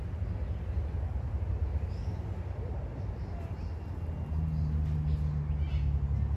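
Outdoor ambience: a steady low rumble, joined about two-thirds of the way in by a low steady hum, with a few faint bird chirps above.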